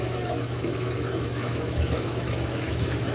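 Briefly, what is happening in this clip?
Bathtub tap running steadily into the tub, a constant rush of water as the bath fills.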